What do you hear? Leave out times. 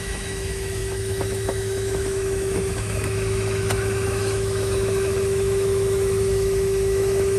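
Electric motor of an RC rock crawler whining at a steady pitch at low speed.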